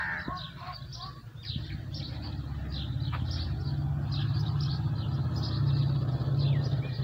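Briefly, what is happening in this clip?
Small birds chirping in short, scattered calls.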